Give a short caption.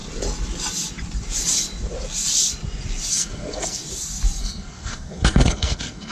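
A climber descending a coconut palm onto a metal ladder: repeated rustling and scraping of hands and feet against the trunk and coir rope.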